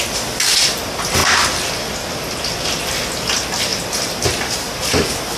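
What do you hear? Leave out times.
A spoon stirring shredded cheese into cooked pasta in a pan, with a few scattered clinks and scrapes against the pan.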